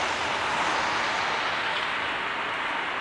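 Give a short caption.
Jet airliner's engines at takeoff thrust.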